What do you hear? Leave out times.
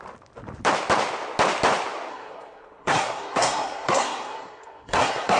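Pistol fire on a 3-gun stage, about forty shots in quick pairs and strings, with steel targets ringing with a clang after many of the hits.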